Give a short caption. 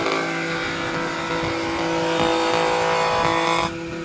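Electric woodworking machines running with a steady motor hum while cutting and shaping wood.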